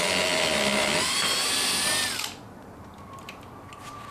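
Cordless drill boring a rivet hole up through a Corvette C6's front splitter and painted bumper, running for about two and a half seconds with its pitch changing about a second in, then cutting off suddenly.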